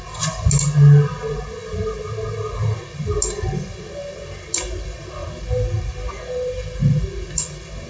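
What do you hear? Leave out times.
Computer mouse clicking.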